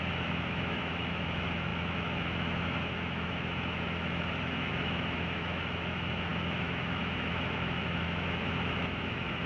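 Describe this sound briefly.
Small propeller airplane in flight, heard inside the cabin: a loud, steady drone of engine and propeller with rushing air, unchanging throughout.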